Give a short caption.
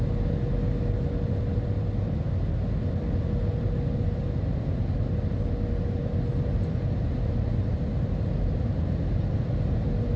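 Jet airliner cabin noise in flight on approach: a steady, deep rumble of engines and airflow, with a thin steady hum riding above it.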